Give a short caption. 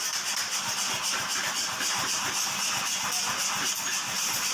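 A 50 kg pneumatic power hammer idling with no blows struck: its motor and built-in compressor run with a steady hum and a rapid, even chuffing.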